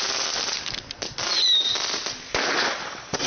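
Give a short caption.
Fireworks going off: long stretches of loud hissing broken by sharp pops.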